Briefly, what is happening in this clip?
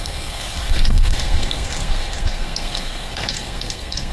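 A thin poori frying in hot oil in an aluminium kadai, a steady sizzle with many small crackles.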